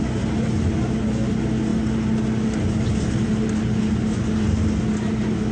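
Mercedes-Benz OM-924 LA four-cylinder inline diesel engine of an OF-1722M bus running at a steady speed, an even drone that holds one pitch throughout.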